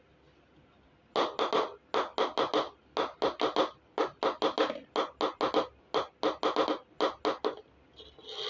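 Small plastic miniature kitchen toy pieces being handled: a long run of sharp taps and clicks in quick clusters of two or three, then a short rustling scrape near the end.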